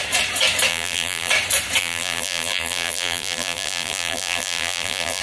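Wire whisk beating Caesar salad dressing in a bowl, a quick run of scratchy strokes about four or five a second, as olive oil is whisked in to thin the dressing.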